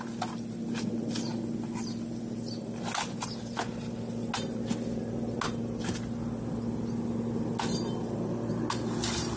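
Scattered sharp cracks and snaps, about six of them at uneven intervals, from thick weed stems being broken and knocked down as the overgrowth is cleared.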